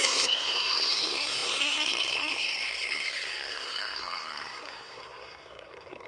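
Cordless angle grinder grinding the steel edge of a lawn mower blade in a sharpener jig, the grinding stopping under half a second in. The motor then spins down, its whine falling slowly in pitch and fading over several seconds.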